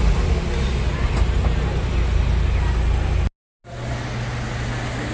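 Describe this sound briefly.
Steady rush of a fast-flowing, flood-swollen river.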